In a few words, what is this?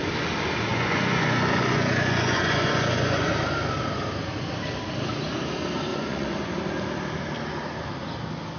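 engine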